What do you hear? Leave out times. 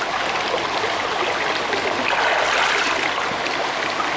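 Shallow stream water running steadily.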